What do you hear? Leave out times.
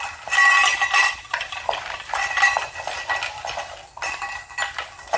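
A French bulldog eating fast from a stainless steel bowl: a long run of quick clinks and scrapes of food and teeth against the metal.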